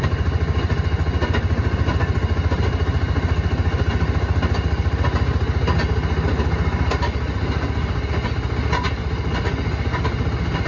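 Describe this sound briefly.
Rail speeder (track motorcar) engine running steadily as the car travels along the track, heard from inside its cab, with its steel wheels clattering on the rails.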